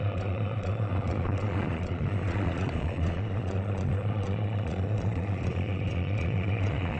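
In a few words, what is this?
tractor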